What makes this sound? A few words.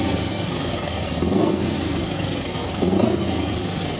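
truck engine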